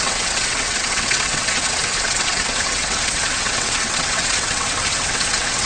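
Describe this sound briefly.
Heavy tropical-storm rain pouring down, a dense, steady hiss that does not let up.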